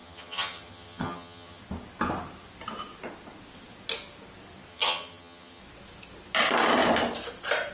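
Small metal fork parts and a hex key clicking and knocking as they are handled and turned, a few light ticks at first, then a longer clatter and a sharp knock in the second half.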